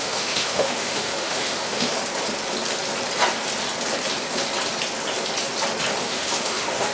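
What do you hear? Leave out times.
Steady rain falling, a continuous hiss dotted with many small drop hits.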